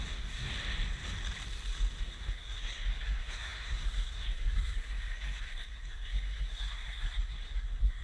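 Skis sliding and scraping over packed snow, a steady hiss, under the low rumble of wind buffeting the camera microphone.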